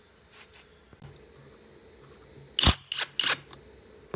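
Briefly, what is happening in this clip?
Clusters of sharp clicks, knocks and scrapes from hand-dismantling an old rusty aerator pump: metal and plastic parts and a screwdriver knocking and prying against the pump housing and the wooden workbench.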